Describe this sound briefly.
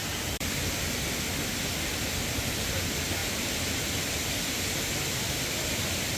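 Steady rush of water from a small cascading forest waterfall, an even hiss with no pauses.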